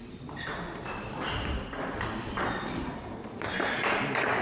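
Table tennis ball clicking off bats and table in a rally, a hit every half second or so. About three and a half seconds in comes a quicker, louder run of clicks as the ball bounces on the table.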